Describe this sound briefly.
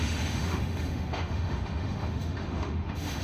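Freight train cars rolling past at a grade crossing: a steady low rumble of steel wheels on rail, with scattered sharp knocks and clanks and occasional thin wheel squeals.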